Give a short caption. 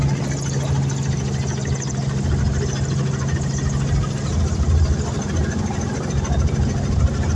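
Helicopter in flight heard from inside the cabin: steady engine and rotor noise, with a low pulsing beat underneath from the rotor blades.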